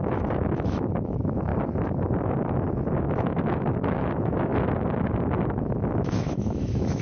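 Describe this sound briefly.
Wind buffeting the phone's microphone: a loud, steady rushing that starts suddenly and holds throughout.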